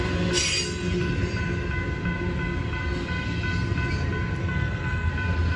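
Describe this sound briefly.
Double-stack intermodal container well cars rolling past at close range: a steady low rumble of wheels on rail.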